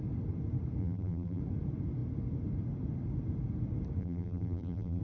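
Steady low rumble of engine and airflow noise inside an airliner cabin during the descent to land.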